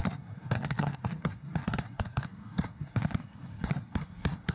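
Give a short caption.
Aerial fireworks firing in rapid succession.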